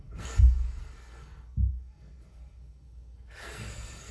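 A person breathing deeply close to the microphone while stretching: a loud breath with a low thump about half a second in, a softer low thump near two seconds, and a longer breath of about a second near the end.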